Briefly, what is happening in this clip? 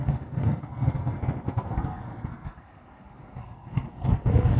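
Freeway traffic on wet, snowy pavement: engine rumble and tyre noise from slow and passing vehicles.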